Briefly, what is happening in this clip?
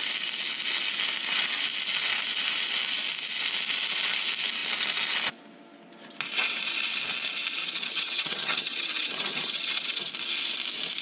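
Stick welding arc crackling steadily on steel, in three runs.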